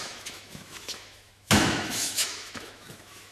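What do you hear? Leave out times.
Heavy throw bags hitting the ground one after another.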